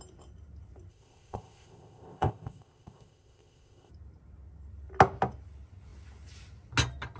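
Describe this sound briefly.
Glass test tubes clinking and knocking against a wire test-tube rack as they are lifted and handled: scattered sharp clinks in small clusters, over a steady low hum.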